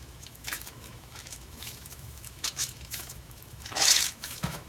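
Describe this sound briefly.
A large bath sponge full of soap lather squeezed, wrung and rubbed by hand in a sink: wet squelching and crackling of foam in uneven squeezes.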